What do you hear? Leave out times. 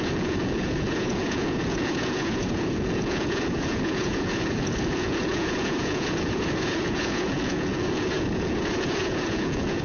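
Steady, loud rushing roar of tornado winds over the camera probe.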